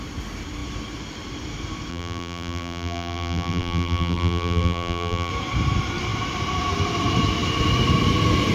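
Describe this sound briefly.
Red DB Regio electric multiple unit (Bombardier Talent 2) rolling along the platform and passing close by. Whining tones glide in pitch over the rumble of the wheels, and the sound grows louder as the train draws level.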